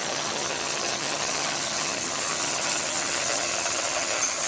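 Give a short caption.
Heavy farm machinery running steadily.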